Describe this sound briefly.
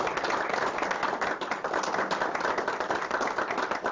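Audience applauding.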